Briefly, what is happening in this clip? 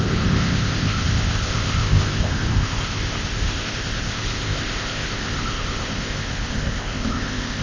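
Steady rain hiss over the low rumble of city road traffic.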